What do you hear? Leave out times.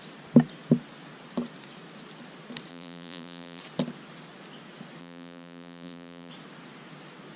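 Strips of bark handled and woven by hand.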